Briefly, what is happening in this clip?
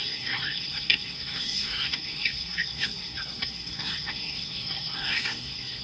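Frequent short bird chirps and calls, many overlapping, over a steady high-pitched insect drone.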